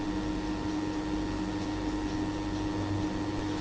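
Steady low hum and faint hiss of background noise, with no other events.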